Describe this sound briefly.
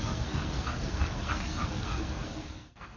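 A Doberman panting with small whines, over a low rumble of wind on the microphone.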